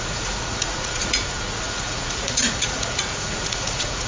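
Burger patties sizzling on a flat-top griddle while a round metal patty press and spatula flatten them, with a few sharp metal clicks against the griddle, the loudest about two and a half seconds in.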